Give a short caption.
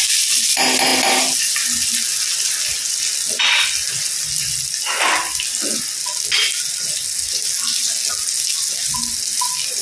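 Chopped onion and garlic sizzling in hot oil in a nonstick pot, with a spatula scraping and knocking against the pan as they are stirred.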